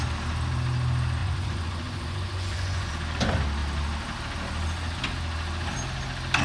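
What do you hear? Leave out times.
Automated side-loader garbage truck's diesel engine running steadily while the arm handles carts, with a few sharp clanks.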